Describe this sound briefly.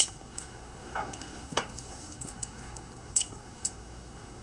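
Stacked bangles on the wrists clinking in dozens of short, irregular jingles as the hands pick up and set small beads.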